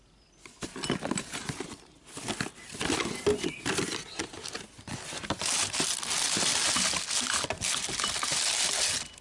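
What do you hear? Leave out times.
Plastic wrapping crinkling and a cardboard box being handled as a spinning reel is unpacked: long stretches of dense crackly rustling, broken by short pauses.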